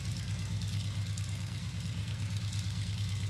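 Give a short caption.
Fairchild C-123 Provider's two radial piston engines running at low power while the aircraft taxis, a steady low propeller drone.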